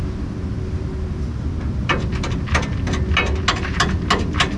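Sharp metal-on-metal taps, several a second at uneven spacing, starting about one and a half seconds in: a stuck bolt on a race car's rear suspension being knocked loose. A steady low rumble runs underneath.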